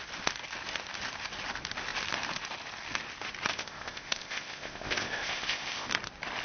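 Aluminium foil crinkling as hands fold and crimp a foil packet shut, with irregular small crackles and clicks throughout.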